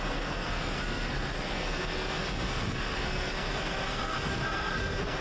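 Steady low rumble of wind and handling noise on a handheld camera's microphone while walking.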